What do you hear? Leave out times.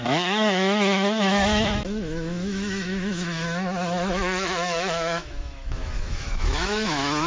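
2001 Yamaha YZ125 two-stroke dirt bike engine, ported for 134 cc, ridden hard on a motocross track. The engine revs up high and holds, over and over, and drops away briefly several times between pulls as the rider shifts or rolls off the throttle.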